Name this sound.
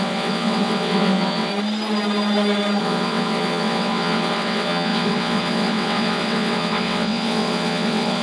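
orbital sander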